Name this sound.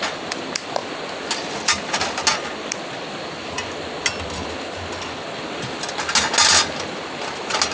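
wood stove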